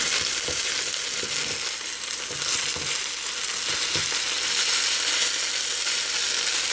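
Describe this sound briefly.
Okra, yellow zucchini and onion in cornmeal sizzling steadily in a cast iron skillet as they pan-fry and brown.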